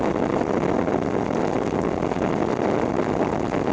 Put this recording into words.
This is the biggest dump of Belgium. There's a leakage in a biogas pipe.